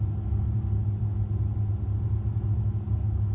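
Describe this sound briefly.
Loud, steady cabin drone of a Bombardier Dash 8 Q400's two Pratt & Whitney PW150A turboprops and six-bladed propellers, heard through the cabin wall beside the engine during the descent on approach. A deep, even hum with fainter steady whines above it, unchanging throughout.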